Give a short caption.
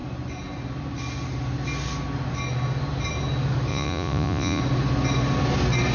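Metra diesel locomotive approaching and drawing alongside.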